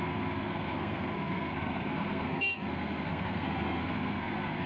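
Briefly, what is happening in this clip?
Crawler combine harvester running steadily under load, its engine and machinery giving a constant drone with a few steady whining tones.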